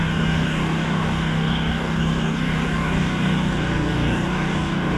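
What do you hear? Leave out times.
An engine running steadily at an even pitch and loudness, with no break or change.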